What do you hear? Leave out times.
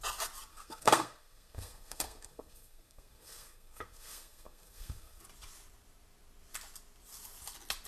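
Trading cards and clear plastic card sleeves handled by hand.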